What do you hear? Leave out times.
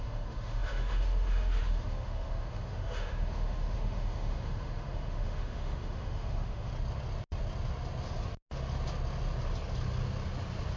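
Semi truck's diesel engine running at low speed as it backs out from under the bridge.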